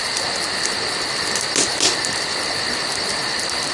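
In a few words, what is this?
cricket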